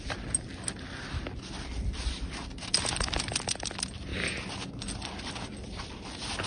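Crusty snow crunching and scraping under a corgi as it slides, rolls on its back and scrambles, with a quick run of sharp crunches about two and a half seconds in.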